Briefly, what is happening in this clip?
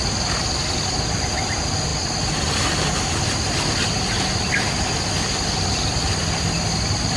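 Steady drone of insects, several high pitches held without a break. A few short sharp chirps and clicks break through it.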